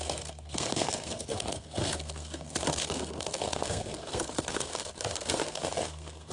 Soundscapes > Nature
Walking on Dry Crunchy Forest Floor (Bedgebury Forest)
📍 Bedgebury Pinetum & Forest, England 14.05.2025 11.39am Recorded using a pair of DPA 4060s on Zoom F6